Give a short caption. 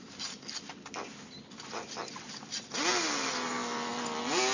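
Small engine of a handheld power tool running in spells.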